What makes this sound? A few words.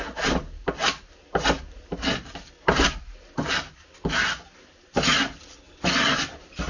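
hand rasp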